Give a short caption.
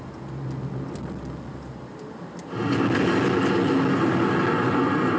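Car running down the road, heard from inside the cabin as a low rumble of engine and tyres.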